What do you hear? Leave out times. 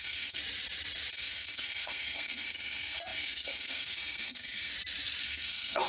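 Steady high-pitched hiss throughout, with a few faint ticks.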